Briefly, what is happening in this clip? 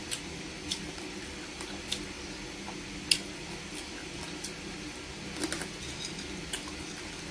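Close-up eating sounds of crispy dried anchovies with rice: irregular small sharp clicks and crunches of chewing and handling the food, about a dozen over the stretch.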